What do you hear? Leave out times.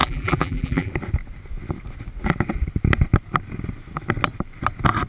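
Hiker's boots and knees crunching and kicking into deep snow on a steep climb, with clothing rubbing against a chest-mounted camera: irregular scuffs and knocks over a low rumble.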